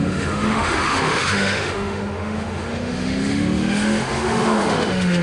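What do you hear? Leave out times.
Car doing donuts.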